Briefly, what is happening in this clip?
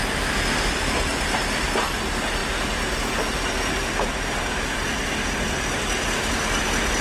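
Vintage diesel locomotive hauling a passenger train past: a steady low engine and rolling rumble as the coaches go by, with a few faint wheel clicks over the rail joints.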